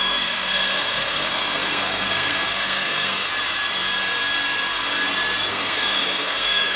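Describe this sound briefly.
Small electric RC helicopter (E-sky Honey Bee V2 with wooden main blades) in flight: its electric motor whines steadily and the rotor buzzes, the whine wavering slightly in pitch as the throttle and blades work.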